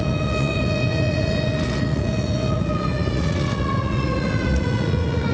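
Siren-like warning tone held at one steady pitch over a heavy low rumble. About two and a half seconds in, the tone begins sliding slowly down in pitch.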